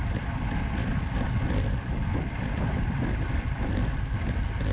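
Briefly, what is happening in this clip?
Wind rushing over a bike-mounted action camera's microphone at about 40 km/h, a steady rumble with the road bike's tyres humming on the chip-seal road.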